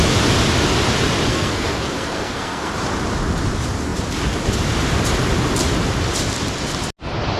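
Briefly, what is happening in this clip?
Sea waves breaking and washing up a shingle beach.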